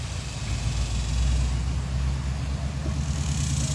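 A low, steady rumble that swells slightly after the first second, with a faint high hiss above it.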